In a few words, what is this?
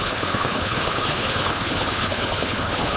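helicopter engine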